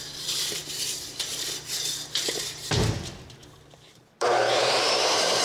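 Light scraping and handling of lumber with a thud about two and a half seconds in, then a DeWalt miter saw starts abruptly near the end and runs, its whine falling in pitch as the blade winds down after the cut.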